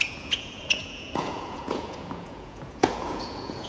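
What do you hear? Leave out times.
Tennis rally on a hard court.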